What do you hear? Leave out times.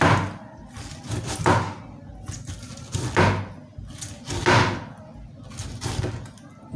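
Kitchen knife chopping peeled pineapple into chunks on a plastic chopping board.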